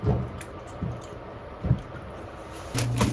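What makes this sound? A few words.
pot lid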